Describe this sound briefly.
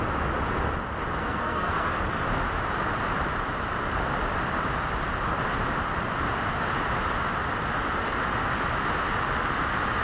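Steady road and wind noise of a vehicle driving at highway speed.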